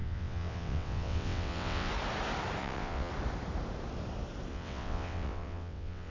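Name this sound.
ocean surf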